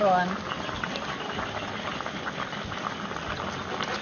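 A wide steel pot of spicy pork lung curry bubbling on the stove: a steady bubbling hiss with many small pops.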